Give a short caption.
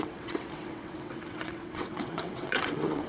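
Skateboard wheels rolling over rough concrete, with repeated sharp cracks of tails popping, boards landing and slapping the ground as tricks are tried.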